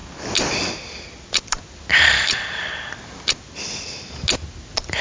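Bedside alarm clock ticking, one sharp tick about every second.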